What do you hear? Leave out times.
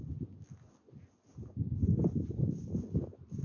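Irregular low rumbling bursts and thumps of wind and handling noise on a handheld camera's microphone while walking.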